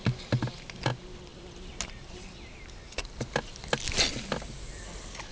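Irregular small clicks and knocks of spinning tackle being handled in a boat, with a short hiss about four seconds in.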